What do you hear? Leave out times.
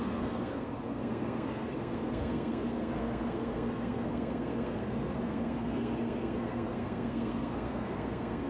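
Shinkansen station platform ambience.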